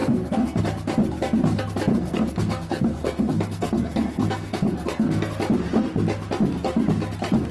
equipment used: Marantz
Quebec independence march next to Parc Jeanne Mance, caught me by surprise when recording sounds at the park